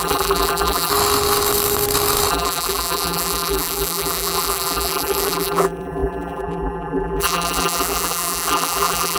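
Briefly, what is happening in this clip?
Stick-welding arc of a 6010 electrode at 90 amps crackling steadily while a vertical-up hot pass is run on plate, with a steady hum underneath.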